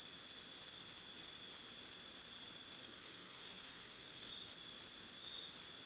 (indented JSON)
{
  "title": "Iracambi - nocturnal conversations",
  "date": "2017-01-28 20:35:00",
  "description": "recorded at Iracambi, an NGO dedicated to preserve and grow the Atlantic Forest",
  "latitude": "-20.93",
  "longitude": "-42.54",
  "altitude": "814",
  "timezone": "America/Sao_Paulo"
}